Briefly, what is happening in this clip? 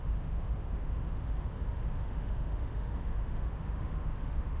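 Steady low rumble of road traffic with cars standing idle.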